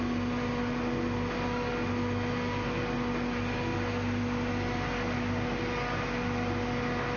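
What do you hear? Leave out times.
Single facer corrugated paperboard production line running: a steady machine hum with a constant droning tone.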